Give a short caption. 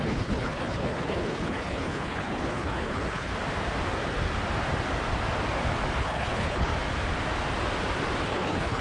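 Pacific Ocean surf breaking offshore and washing up over a flat sandy beach: a steady, unbroken wash of noise.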